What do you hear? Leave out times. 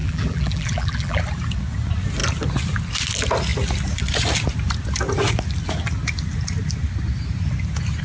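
Muddy ditch water trickling through and around a wire-mesh trap, with scattered splashes from hands working in the water.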